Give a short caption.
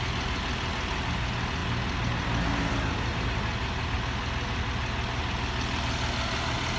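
Road traffic in a slow queue: motor vehicle engines idling steadily.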